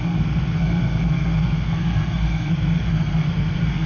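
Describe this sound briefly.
Piper PA-25-235 Pawnee's Lycoming O-540 six-cylinder piston engine and propeller droning steadily in flight, heard from inside the cockpit.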